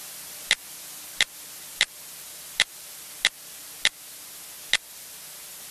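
iOS on-screen keyboard key clicks from the device's speaker as a word is typed letter by letter: seven crisp clicks, each with a short softer echo, about two-thirds of a second apart.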